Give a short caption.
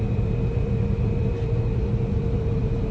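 John Deere 9770 combine running steadily under harvest load, heard from inside the cab: a constant low rumble with a steady hum over it.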